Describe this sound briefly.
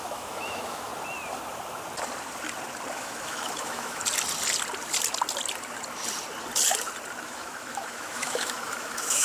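Shallow stream running over stones, a steady rush of water.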